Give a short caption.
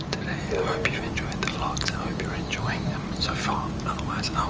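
A man whispering steadily, keeping his voice down because someone is asleep in the room.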